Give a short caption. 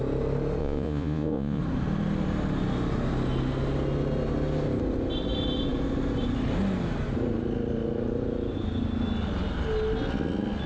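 Bajaj Dominar 400's single-cylinder engine riding through stop-and-go traffic, its pitch rising and falling again and again as the throttle is opened and closed.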